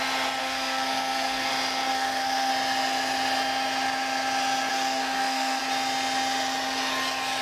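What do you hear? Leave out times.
Electric heat gun blowing hot air, a steady fan rush with a motor hum, warming masking tape so it will peel cleanly off fresh paint.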